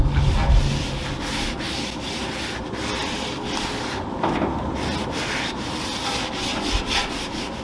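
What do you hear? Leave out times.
Oil-soaked paper towel held in tongs, rubbed back and forth across a hot steel griddle top: a faint scratchy wiping in many quick, repeated strokes. A coat of cooking oil is being spread to season the griddle.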